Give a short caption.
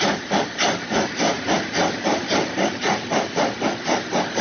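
Steam locomotive 01 180, a two-cylinder BR 01 Pacific, starting away: a hiss of steam.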